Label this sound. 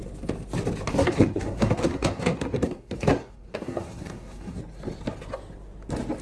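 cardboard box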